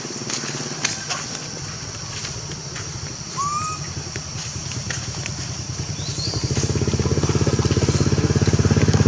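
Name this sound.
vehicle engine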